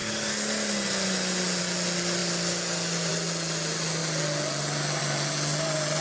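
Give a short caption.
Modified pulling tractor's engine running flat out under load as it drags the pulling sled, a loud, steady engine note.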